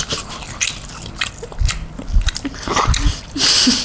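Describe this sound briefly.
Close-miked biting and chewing of fried Indonesian market snacks such as sesame-coated onde-onde.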